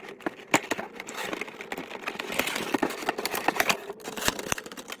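A Funko Pop box being opened by hand and the figure taken out of its packaging: a run of small clicks, taps and crinkling rustles of cardboard and plastic.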